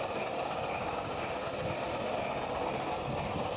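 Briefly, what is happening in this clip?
Steady hiss of steam from an FS class 640 steam locomotive standing in steam on a turntable.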